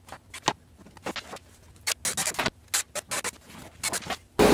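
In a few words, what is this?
band saw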